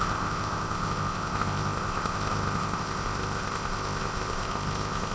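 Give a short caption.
Boat motor running steadily at trolling speed: a constant low hum with a steady higher whine above it.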